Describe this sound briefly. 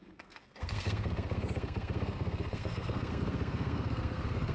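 Dirt bike engines under way, heard from the rider's seat.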